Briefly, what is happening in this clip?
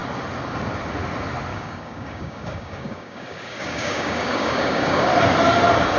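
NGT8D eight-axle low-floor articulated tram running past.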